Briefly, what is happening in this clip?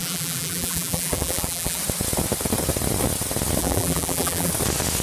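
Bean colour sorter running with red beans pouring through it: a loud, steady hiss with a dense, fine rattle of beans streaming out of the discharge chutes.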